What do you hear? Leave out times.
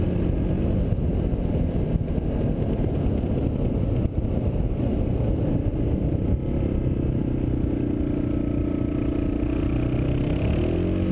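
Suzuki DR650's single-cylinder four-stroke engine pulling the bike along at road speed.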